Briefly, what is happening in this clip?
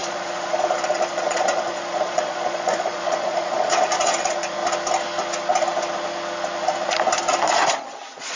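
Microwave oven humming steadily while an incandescent light bulb inside arcs and crackles with irregular clicks and buzzes.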